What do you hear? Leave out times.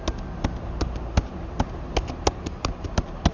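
Computer keyboard keys being typed.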